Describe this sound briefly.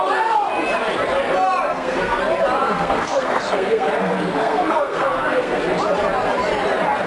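Crowd chatter in a large hall: many spectators' voices talking and calling out over one another at a steady level.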